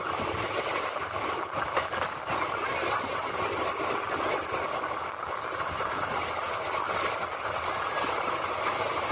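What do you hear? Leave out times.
Indian Railways express passenger coach running at speed, heard from its open window: a steady rush and rumble of wheels on rails, with frequent clicks and knocks from the wheels over the track.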